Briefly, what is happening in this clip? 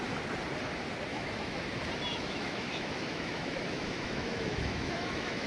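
Sea surf breaking and washing up the beach in shallow foam, a steady rush of water.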